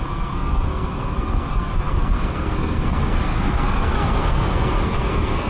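Motorcycle riding at road speed: its engine runs steadily under a heavy rush of wind on the microphone, with passing traffic in the background.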